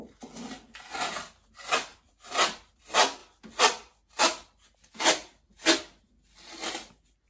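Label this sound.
masking tape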